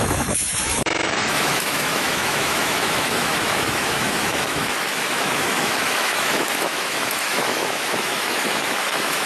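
Heavy typhoon rain pouring steadily, an even hiss. It is preceded by a loud burst of rumbling, gusting noise that cuts off sharply about a second in.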